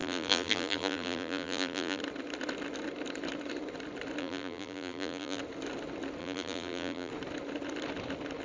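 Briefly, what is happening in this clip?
Steady rolling noise of a road bike in a group ride at about 23 mph: tyres on asphalt, drivetrain whir and wind, heard through a Contour HD action camera on the rider.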